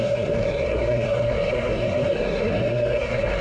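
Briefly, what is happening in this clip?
Tool and cutter grinder running with a steady whine as its dish wheel takes very light cuts on the teeth of a 15-tooth milling cutter, sharpening their primary clearance. Five brief high hissing bursts stand out from the steady grinding noise.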